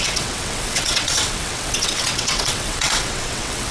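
Typing on a computer keyboard: four short bursts of quick key clicks, the last a single keystroke about three seconds in, as terminal commands are entered.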